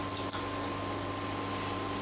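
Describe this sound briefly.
Steady low electrical hum of the recording setup, with a few faint short clicks of a computer mouse as the program window is resized.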